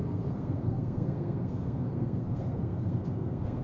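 Steady low rumble of a large ferry's engines and machinery carried through the ship's passenger corridor, with a few faint taps.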